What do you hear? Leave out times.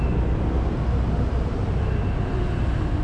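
Steady low rumble of a motorcycle riding past slow-moving traffic: the bike's engine and road noise, heard from the rider's seat.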